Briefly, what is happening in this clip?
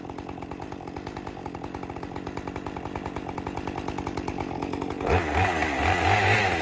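Chainsaw cutting through a large log at full throttle, its pitch dipping and recovering as the chain bogs in the wood.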